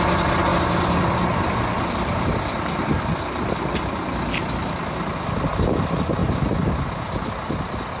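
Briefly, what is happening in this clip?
Volvo FM 330 truck's diesel engine idling with a steady low hum.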